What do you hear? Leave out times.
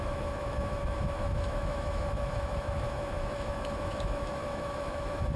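Small electric pump running steadily with a constant whine as it pumps wort through a plate chiller.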